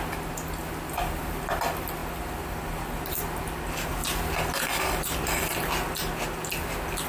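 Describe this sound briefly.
Close-up chewing of egg chowmein and chicken Manchurian.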